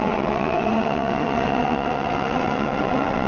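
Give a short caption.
Dubai Metro train accelerating, its electric traction motors whining in several tones that climb steadily in pitch over the rumble of the wheels on the rails.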